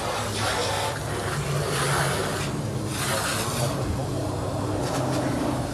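Water jetting from a garden hose spray nozzle onto a car's body, hissing in uneven surges as the spray is swept over the panels.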